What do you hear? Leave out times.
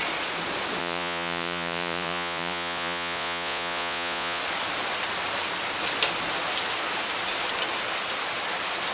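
Steady heavy rain.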